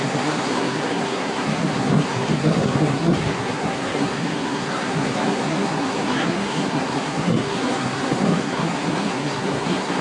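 Wave pool surf: a steady rush of breaking water, with faint distant voices of swimmers scattered through it and a few short louder moments about a quarter of the way in and again near three quarters.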